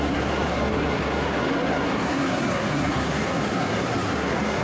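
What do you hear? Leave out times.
Steady hum and hiss of an electric limited express train standing at the platform.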